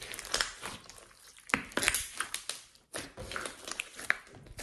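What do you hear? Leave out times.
Hands squeezing, kneading and poking a large mass of sticky slime studded with foam beads: irregular wet squishing, clicking and crackling.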